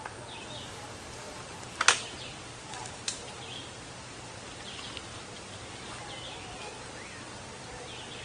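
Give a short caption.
The Cometa Fusion 4.5 mm air rifle's barrel is snapped shut after loading.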